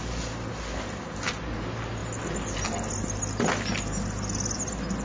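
Mixed household waste being handled and sorted by hand: rustling with a small knock about a second in and a sharper clatter about two-thirds through, over a steady low engine hum and high twittering chirps.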